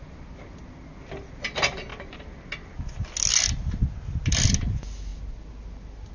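Socket ratchet clicking in two short strokes, about a second apart, tightening the top mounting bolt of a motorcycle's chrome rear shock absorber. A few lighter clicks and knocks come before them.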